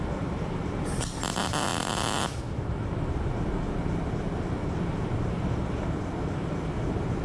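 MIG welder striking an arc for a single tack weld on a corner: a crackling arc starts about a second in and runs for about a second and a half, then stops. A steady low hum runs underneath.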